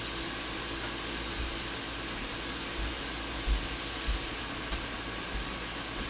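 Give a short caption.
Harbor Freight double-action, suction-feed airbrush spraying paint: a steady hiss of air and atomised paint.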